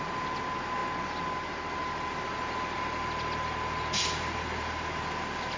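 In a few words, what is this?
crane engine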